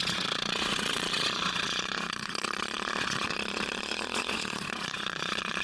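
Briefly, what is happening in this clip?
Several small riding-mower engines running together in a derby heat, rising and falling in speed, with frequent sharp knocks and rattles throughout.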